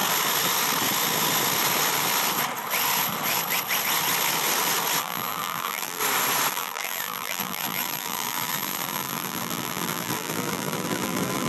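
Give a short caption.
HPI WR8 Flux radio-controlled rally car's brushless electric motor and geared drivetrain whining under throttle, with tyre and road noise, heard up close from a phone mounted on the car's shock tower.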